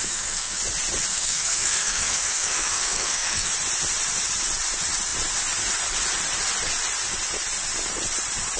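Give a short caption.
Sea surf: small waves breaking and washing up the shore in a steady rushing noise, with a constant high hiss over it.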